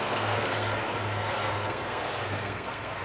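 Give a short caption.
Three HAL Light Combat Helicopters flying past in formation.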